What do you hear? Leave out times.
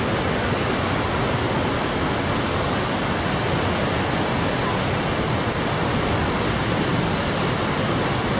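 Water rushing down the stepped concrete terraces of a large cascading fountain, a steady, even rush of falling and splashing water.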